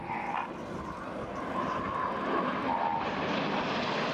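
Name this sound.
jet aircraft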